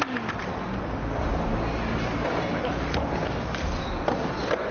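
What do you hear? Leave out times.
Skateboards rolling on pavement, with a few sharp clacks of boards hitting the ground, amid crowd chatter.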